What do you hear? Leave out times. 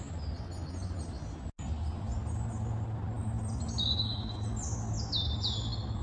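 Several songbirds singing, with quick high chirps and twittering phrases coming one after another, over a steady low background hum.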